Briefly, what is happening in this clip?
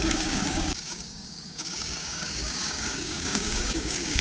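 SUR-RON electric off-road bike running slowly over grass.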